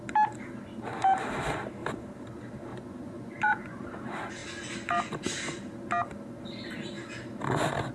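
LG 285 flip phone's keypad tones: about six short beeps as the navigation keys are pressed while scrolling through menus, with one sharp click near the end.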